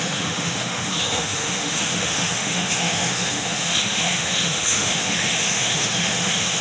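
Steady rain, an even hiss, with a brief click about four and a half seconds in.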